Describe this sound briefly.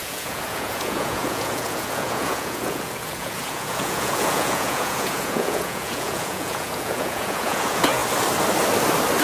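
Small sea waves washing onto a rocky shore.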